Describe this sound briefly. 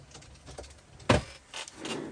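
Craft supplies being handled on a desk: paper and a paper coffee filter rustling.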